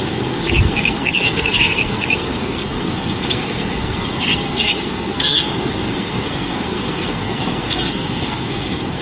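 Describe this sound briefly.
Wild birds chirping and calling.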